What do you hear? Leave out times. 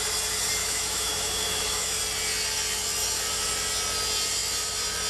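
Track saw running along its guide rail, cutting through a thick live oak slab.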